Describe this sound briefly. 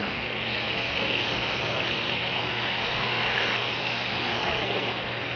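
Several radio-controlled 4WD short course trucks racing on a dirt track: a steady mix of motor whine and hiss, with scattered small knocks.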